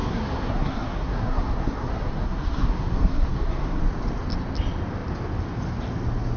Boulder, CO, USA - Gas Station